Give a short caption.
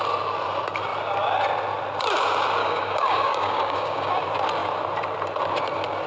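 Badminton rally.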